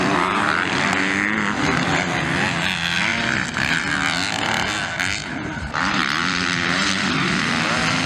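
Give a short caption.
Several motocross dirt bikes racing, their engines revving up and down repeatedly as they accelerate, shift and pass.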